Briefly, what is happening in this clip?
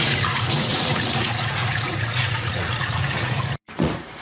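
Water pouring from a faucet into a stainless steel sink, with louder splashes coming and going as a young chimpanzee's hands and body break the stream.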